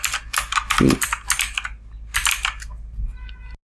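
Computer keyboard typing: a quick run of keystrokes that thins out after about three seconds, then the sound cuts off abruptly near the end.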